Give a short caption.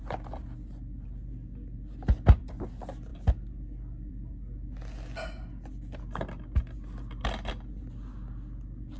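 Plastic DVD case handled and opened.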